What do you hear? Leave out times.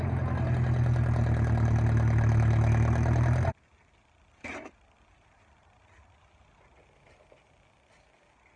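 Massey 50 tractor engine running steadily.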